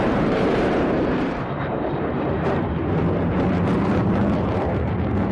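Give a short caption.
Loud roar of a Sukhoi Su-57's twin jet engines as the fighter climbs away in a display pass.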